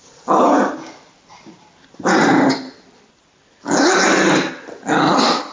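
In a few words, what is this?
dog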